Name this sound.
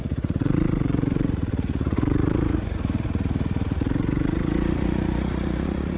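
dirt bike engine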